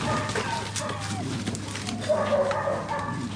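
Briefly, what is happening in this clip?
Puppies whining and yelping as they play, in two bouts of short high-pitched calls with a few light knocks between them.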